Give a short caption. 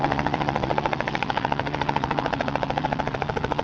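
Robinson R44 Clipper II helicopter lifting off and hover-taxiing, its rotor and six-cylinder Lycoming IO-540 piston engine running at flight power in a steady drone.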